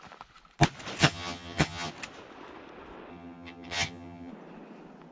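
Shotgun shots: three loud blasts in quick succession just over half a second in, then a few weaker sharp cracks, with the sound of the blasts lingering and slowly fading between them.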